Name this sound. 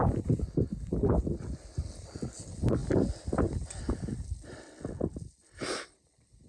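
footsteps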